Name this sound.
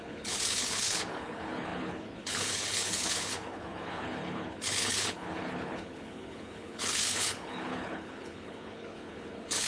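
arc welder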